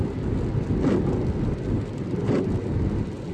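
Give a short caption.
Car driving through heavy rain, heard from inside the cabin.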